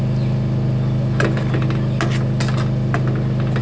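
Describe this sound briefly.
Metal spoon stirring in an aluminium cooking pot, with many short clinks and scrapes against the pot, over a steady low machine hum.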